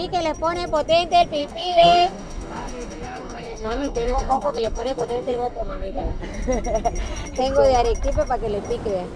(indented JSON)
{
  "title": "Taganga, Playa Grande. Carmen vendedora de cocadas",
  "date": "2011-03-27 15:14:00",
  "description": "Carmen vende cocadas dulces hechos con coco, papaya, tamarindo y panela... así los promociona en la playa grande",
  "latitude": "11.27",
  "longitude": "-74.20",
  "altitude": "5",
  "timezone": "America/Bogota"
}